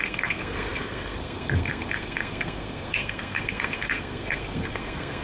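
Plastic pump on a new bottle of Body Collection Illuminating Foundation being pressed again and again on its first use: one sharp click at the very start, then a string of small, irregular clicks and squeaks.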